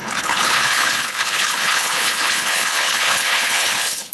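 Dry elbow macaroni pouring out of a cardboard box into a slow cooker of chili: a steady rattling rush that stops abruptly near the end.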